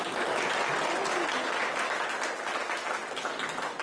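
Audience applauding, a dense patter of many hands clapping that thins out toward the end.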